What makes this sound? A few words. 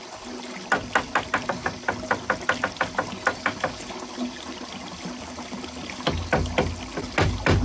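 bamboo knocking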